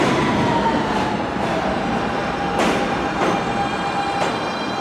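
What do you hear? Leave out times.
New York City Subway R160 train pulling into the station and braking to a stop. It grows louder as it approaches, its wheels clacking over the rail joints, and its electric traction motors give a falling whine as it slows. A short brake squeal comes just before it stops.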